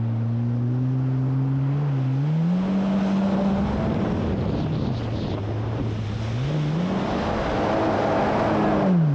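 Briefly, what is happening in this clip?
Yamaha GP1800R SVHO jet ski's supercharged four-cylinder engine running under way, with water rushing and spraying around the hull.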